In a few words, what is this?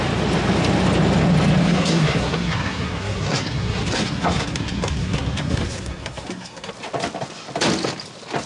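vehicle engine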